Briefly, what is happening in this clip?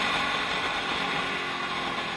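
Sport-bike engine running under way in traffic, with a steady rush of wind and road noise.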